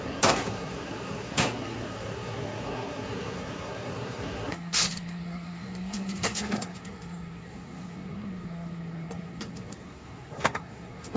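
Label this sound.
helicopter engine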